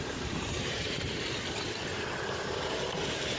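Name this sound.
traffic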